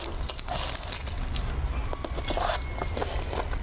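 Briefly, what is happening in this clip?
Raw red shrimp being pulled apart and peeled by hand close to the microphone: a run of irregular crisp shell cracks and wet clicks, with chewing, over a steady low hum.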